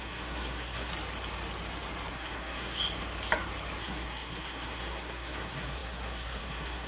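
Chicken, tomatoes and spices sizzling steadily in a wok over a gas flame, with a constant low hum underneath. One short click about three and a half seconds in.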